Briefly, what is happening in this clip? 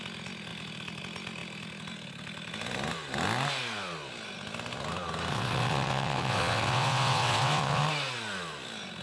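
Two-stroke chainsaw cutting into the base of a dead chestnut trunk.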